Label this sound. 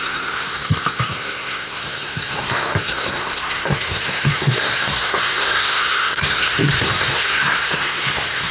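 dog paws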